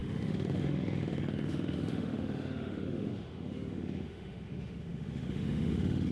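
Harley-Davidson police motorcycle V-twin engines running at low speed through tight turns, the engine note rising and falling with the throttle. It dips about midway and swells again near the end.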